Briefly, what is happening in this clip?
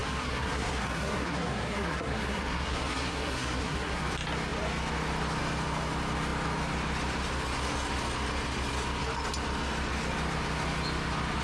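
Kenworth T800's straight-piped Caterpillar C15 diesel idling steadily with an even, low pulsing.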